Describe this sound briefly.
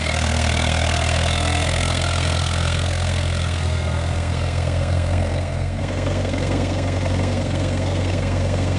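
Diesel engines of a JCB 3DX backhoe loader and a farm tractor running steadily at idle while the backhoe loads earth into a tractor trolley.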